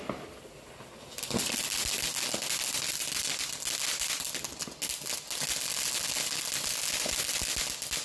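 Ground fountain firework crackling: a sharp pop right at the start, then a dense, rapid run of cracks and pops that fades away near the end.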